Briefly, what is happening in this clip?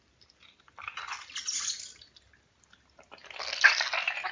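Wet squelching and dripping of a slime-soaked sock as it is squeezed and kneaded by hand in a bucket of green slime.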